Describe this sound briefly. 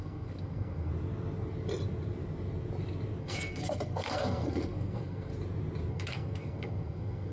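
Handling noises at a key-cutting machine: a run of knocks and clicks as the camera is set down.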